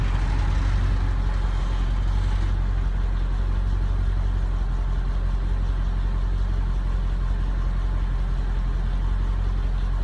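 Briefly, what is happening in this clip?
Supercharged 5.4-litre V8 of a 2004 Mercedes S55 AMG idling steadily, its engine-driven pump supplying the ABC suspension during a rodeo test. Heard loud at the quad exhaust tips.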